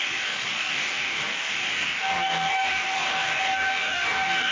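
Heavy rain falling in a steady hiss. About two seconds in, an approaching train's horn starts one long, steady note that is still sounding at the end.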